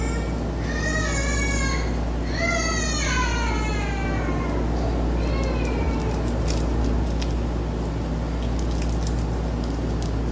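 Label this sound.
cat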